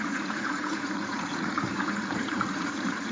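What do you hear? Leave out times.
Daewoo DWD-FT1013 front-loading washing machine taking in water through its detergent dispenser drawer.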